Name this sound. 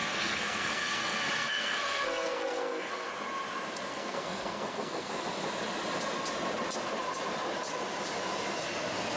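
freight train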